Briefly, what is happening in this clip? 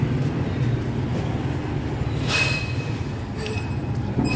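Street traffic: motorbike engines running and passing.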